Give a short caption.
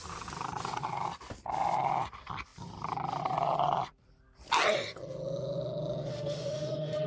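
Dog growling.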